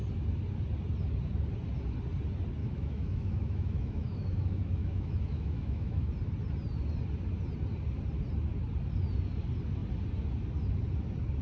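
Steady low outdoor rumble, with a few short, high chirps sliding downward, like small birds, scattered through the second half.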